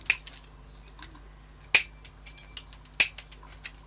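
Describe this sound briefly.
Chrome-vanadium side cutters snipping off soldered component leads on the back of a circuit board.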